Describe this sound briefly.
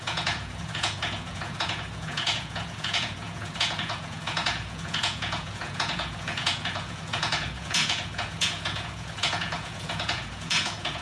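A home-built magnet-and-linkage machine running on electric motors: a steady low motor hum under a continuous, uneven run of metallic clicks and ticks from its linkages and bike ratchet.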